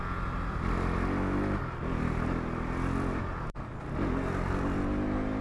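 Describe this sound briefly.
KTM RC 390's single-cylinder engine pulling through the gears in traffic, its revs rising and dropping again and again, over a steady low rumble of wind and road.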